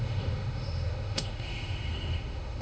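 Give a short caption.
Brass quick-release coupler being unlatched and pulled off a pressure-washer foam cannon's inlet by hand.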